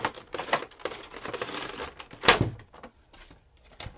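A Pokémon Celebrations collection box being opened by hand: crinkling and scraping of the packaging with many small clicks, and one louder knock about two and a half seconds in.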